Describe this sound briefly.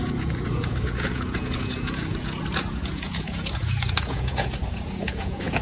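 Dogs eating dry kibble from plastic bowls: irregular crunching and small clicks.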